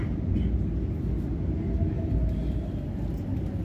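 Madrid Metro Serie 7000 train running, heard from inside the car: a steady low rumble as it slows alongside the platform, with a faint whine that falls slightly in pitch through the middle.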